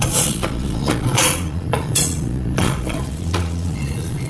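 Pressure cooker lid being unlocked and taken off: a handful of sharp metallic clicks and clanks, over a steady low hum.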